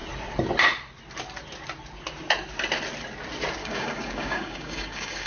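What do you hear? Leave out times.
A plastic bowl and a wooden cutting board are handled and set down on a tiled floor.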